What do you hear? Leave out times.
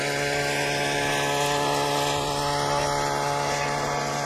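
Scale radio-controlled Bell 47 model helicopter in flight.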